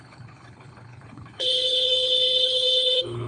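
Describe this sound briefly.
Diesel tractor engine running as it works through mud.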